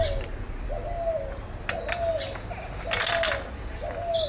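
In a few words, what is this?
bird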